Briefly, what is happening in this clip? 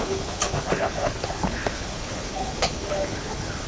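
Light clicks and taps of a Lenovo ThinkPad E14 Gen 4 laptop being handled.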